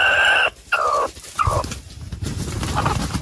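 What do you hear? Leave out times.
Red junglefowl rooster crowing.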